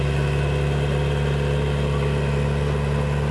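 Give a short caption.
Small crawler bulldozer's diesel engine running steadily under load as it pushes soil.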